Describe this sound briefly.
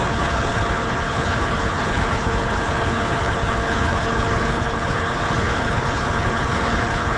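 A steady hum made of several evenly spaced tones over a constant hiss, unchanging in pitch and level throughout.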